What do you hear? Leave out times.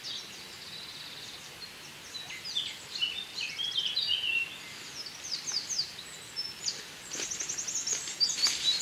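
Small songbirds singing.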